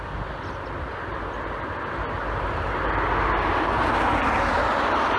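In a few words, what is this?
turboprop aircraft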